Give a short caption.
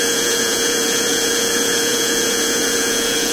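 NOVETE VT-DH003 cordless handheld vacuum cleaner switched on.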